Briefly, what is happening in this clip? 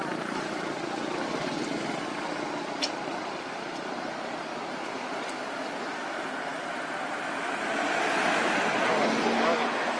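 Outdoor background noise with people talking in the distance.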